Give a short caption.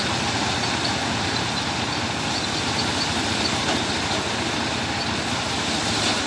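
Belt-driven paddy (rice) thresher running steadily as bundles of rice stalks are fed into its drum: a loud, even mechanical din with a low machine hum beneath.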